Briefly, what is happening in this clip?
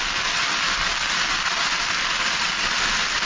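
Chopped okra and salt fish frying in a little oil in an enameled cast-iron pan: a steady, even sizzle, with a spatula stirring through it now and then.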